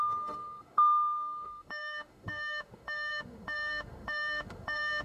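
2013 Audi A4 cabin warning chimes with the ignition on and the door open: three single chiming tones about a second apart, then a repeating beep just under twice a second.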